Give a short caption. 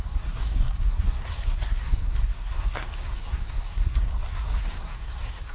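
Wind buffeting the microphone in a gusty rumble, over small waves lapping and splashing at a lake's edge. The wind dips briefly late on.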